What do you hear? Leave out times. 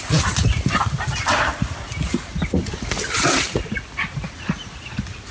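A St. Bernard and a miniature horse playing and scuffling.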